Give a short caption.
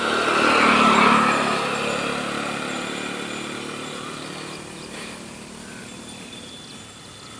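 A motor vehicle passing by.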